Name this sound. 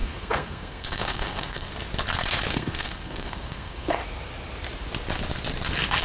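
card pack wrapper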